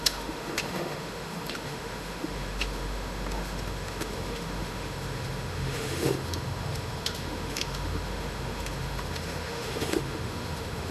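A man eating: quiet chewing with scattered small clicks, and slurps of coconut-water broth from a spoon about five and a half and ten seconds in. A faint steady hum lies underneath.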